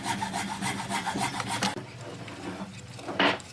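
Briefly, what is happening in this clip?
Wooden-framed bow saw cutting by hand through a dry, weathered tree stump.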